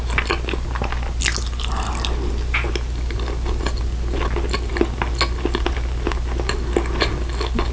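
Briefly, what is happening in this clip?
Close-miked chewing of a mouthful of white rice.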